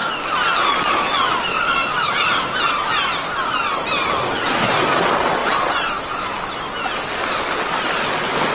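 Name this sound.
bird flock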